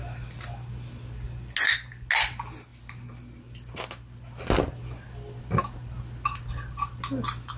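Pull-tab juice can being cracked open: two sharp snaps about half a second apart, followed a few seconds later by a duller knock and some light clicks and rustling.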